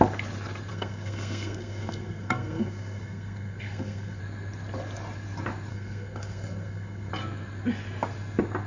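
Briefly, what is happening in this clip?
A wooden spatula stirs and nudges koftas through thin curry gravy in a stainless steel pan.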